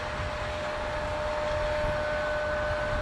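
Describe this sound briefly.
Diesel engine of a 156 hp Merlo MultiFarmer 40.9CS telehandler running under load as it pulls a four-furrow plough through the soil.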